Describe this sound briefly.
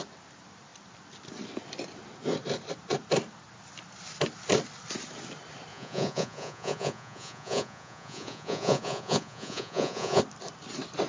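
A knife blade shaving long curls down a split stick of dry wood, carving a feather stick: a run of short scraping strokes.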